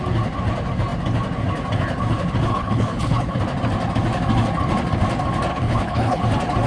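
Rumely OilPull tractor engine running slowly as the tractor drives past, a slow, even beat of about two exhaust strokes a second.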